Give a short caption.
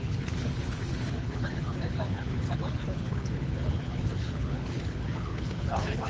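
Steady low rumble of an airliner cabin's air supply during boarding.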